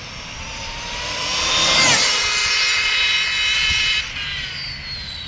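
Electric RC speed-run car making a full-throttle pass at about 102 mph. Its high motor and gear whine rises as it approaches, drops sharply in pitch as it passes a little over one and a half seconds in, then falls away, and the sound cuts off suddenly near the end.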